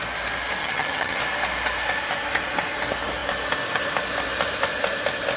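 Electric hand mixer running steadily, its beaters whipping batter in a stainless steel bowl, with a high motor whine that climbs slightly as it gets going. From about halfway through, light regular clicks come about three times a second.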